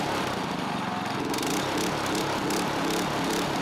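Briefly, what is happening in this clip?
Champion single-cylinder small engine on an SPS longtail mud motor running just after a cold start in freezing weather. It changes abruptly a few times early on.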